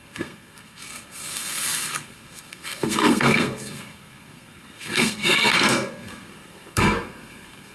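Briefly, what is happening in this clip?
Wooden boards handled on a metal saw table: a series of separate scraping and rubbing sounds as the wood slides across the top, and one sharp knock late on as a board is set down. The saw is not running.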